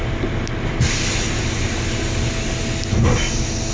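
Inside a MAN DL 09 double-decker bus while it drives: a steady low drone of engine, drivetrain and road noise with a faint steady whine. A hiss rises about half a second in, with a short knock at the same moment, and a louder jolt near the end.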